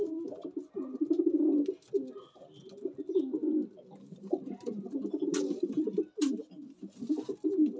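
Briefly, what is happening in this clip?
Racing pigeons cooing almost without a break, the low throaty coos of several birds overlapping and pulsing. A few brief rustling knocks cut in, the sharpest late on.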